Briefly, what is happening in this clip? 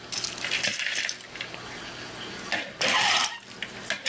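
Metal kitchen tongs tossing cooked pasta in a mixing bowl.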